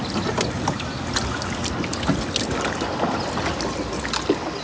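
Small boat being paddled by hand: paddle strokes through the water with scattered small knocks and clicks, over a steady low rumble of water and air.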